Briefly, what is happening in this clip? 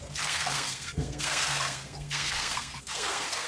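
Kitchen tap running hard into a sink and a container being filled, with a low hum under it.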